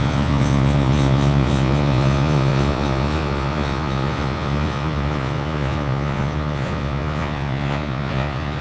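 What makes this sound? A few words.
freight train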